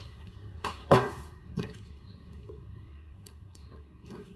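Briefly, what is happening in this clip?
Vegetable stems being scraped with a cleaver and rinsed by hand in a stainless steel bowl of water.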